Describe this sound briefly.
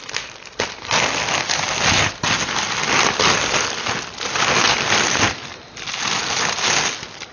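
Plastic courier mailer and plastic wrapping being torn open and crinkled by hand.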